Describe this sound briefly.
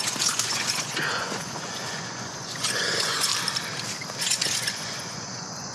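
Splashing and handling noise as a small bass is fought out of a creek and swung up onto the bank, with rustling of brush and leaves; the noise is dense and steady, with short bursts throughout.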